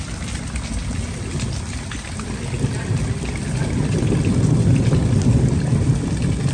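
Steady hiss of rain and splashing water, with a low rumble that swells about two and a half seconds in and becomes the loudest sound.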